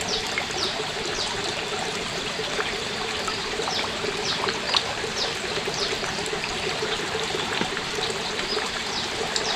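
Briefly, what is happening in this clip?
Steady trickle of water pouring into a fish pond.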